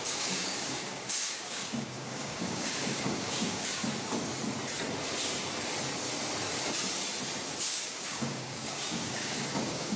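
Multi-spot wire mesh welding machine running through its weld cycle: a steady mechanical clatter broken every second or two by a burst of air hiss from its pneumatic electrode cylinders.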